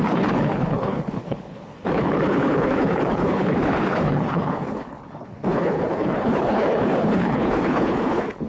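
Automatic gunfire in three long bursts of two to three seconds each, with short pauses between them.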